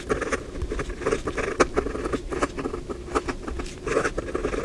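Broad Bock nib of a fountain pen writing quickly in cursive on notebook paper: a faint, irregular run of small scratches and taps as the nib moves across the page and lifts between letters. The nib is a stiff broad with a good amount of feedback, hence the audible scratch.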